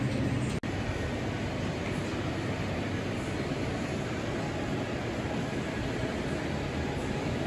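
Steady, even rumbling ambience of a supermarket aisle lined with open refrigerated display cases, their cooling fans and the store ventilation running. The sound breaks off for an instant about half a second in.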